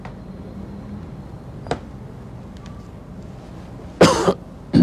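A man clearing his throat with two short coughs, the first about four seconds in and the second just before the end, the second dropping in pitch. Earlier a single light click sounds over a low steady room hum.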